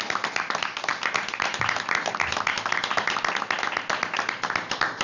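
Several people applauding by clapping their hands, a dense, steady run of claps that thins out near the end.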